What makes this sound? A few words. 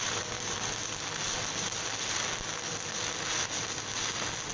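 welding arc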